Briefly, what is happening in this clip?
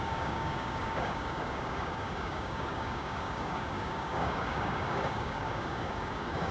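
Hankyu Kobe Line electric train running at speed, heard from inside the front car.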